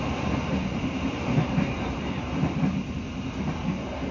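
Passenger train carriage running along the track, heard from inside: a steady low rumble of the wheels on the rails.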